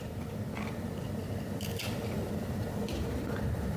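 Cardboard trading cards being flicked through by hand, each card slid off the front of a sticky stack with a faint paper snap. There are a handful of these light clicks, the loudest about two seconds in.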